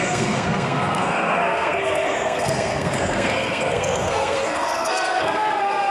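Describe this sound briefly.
Futsal being played in a large sports hall: the ball being kicked and bouncing on the court, with players' shouts and calls echoing around the hall.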